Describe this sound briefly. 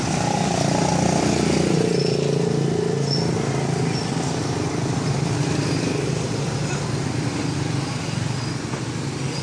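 Busy street ambience: steady motor traffic with motorbike engines and a low engine hum.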